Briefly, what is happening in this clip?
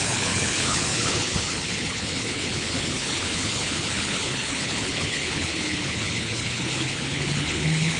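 Steady hiss of rain and car tyres running through water on a wet road.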